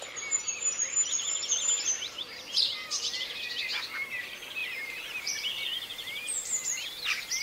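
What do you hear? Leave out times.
Several small birds chirping and trilling faintly, short rising and falling whistles and rapid trills coming one after another over a faint background hiss.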